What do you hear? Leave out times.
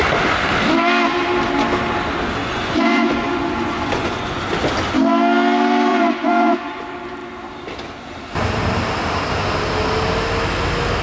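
Steam whistle of Reading & Northern 4-6-2 Pacific locomotive 425 blowing two short blasts.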